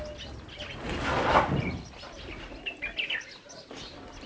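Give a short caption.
Pigeons flapping their wings as they fly in among the feeding birds, with pigeons cooing and small birds chirping now and then. There are a few short sharp sounds.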